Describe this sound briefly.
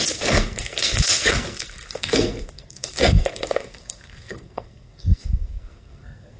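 Hands squeezing, pressing and stretching a large lump of glossy slime: a rapid run of small crackles and pops.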